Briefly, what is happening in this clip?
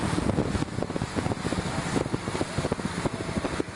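Wind buffeting the microphone on the deck of a moving lake ferry, over the boat's engine running steadily.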